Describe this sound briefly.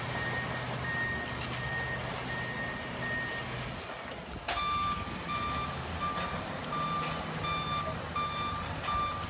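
Two big diesel bulldozers, a Caterpillar D9 and a Komatsu D275, running under load with their backup alarms beeping as they reverse.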